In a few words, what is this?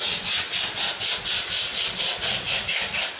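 rubbing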